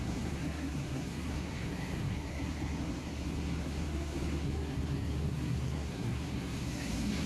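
A motor vehicle's engine running close by in the street, its pitch rising slightly in the last couple of seconds, over a steady hiss.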